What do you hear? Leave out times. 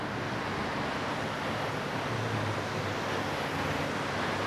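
Traffic noise from a convoy of police vans driving past on a city street: engines running and tyres on the road.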